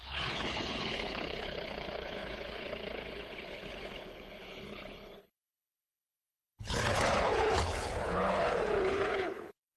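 Dinosaur roar sound, twice: a long roar of about five seconds, then, after a second of silence, a shorter roar of about three seconds that wavers in pitch.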